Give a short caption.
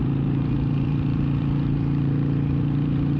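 Motorcycle engine and exhaust running steadily at highway cruising speed.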